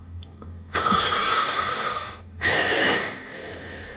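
A man breathing close to a microphone: a longer breath about a second in and a shorter one near the end, over a faint steady hum.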